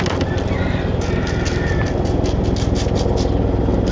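Light taps and rattles from a shaker of dry barbecue rub and a gloved hand patting the rub onto raw pork ribs in a foil pan. The loudest taps come right at the start, over a steady low rumble, and a bird chirps faintly in the background.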